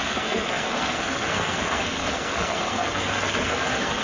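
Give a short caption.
Squid rings frying in the hot oil of an electric deep fryer: a steady sizzle as coated pieces are dropped into the oil by hand.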